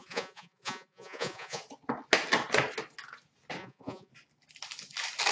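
Upper Deck SP Authentic hockey card packs being torn open by hand: irregular crinkling and tearing of the pack wrappers, with a longer stretch of rustling near the end.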